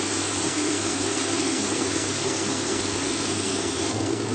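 Chopped onions and bitter gourd peels sizzling steadily in hot oil in a karahi.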